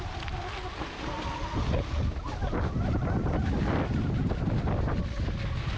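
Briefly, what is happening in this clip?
Heavy wind rumble on the microphone while riding a Sur-Ron electric dirt bike, with a faint wavering whine over it.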